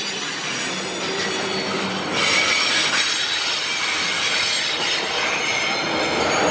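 Loaded freight train wagons, steel-product flatcars and then container flatcars, rolling past on a curve with their wheels squealing in several high steady tones over the rumble of the train. The squeal grows louder about two seconds in.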